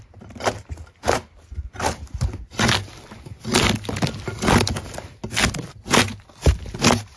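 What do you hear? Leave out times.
Bark being pried and torn off a large alder log with a long steel bar.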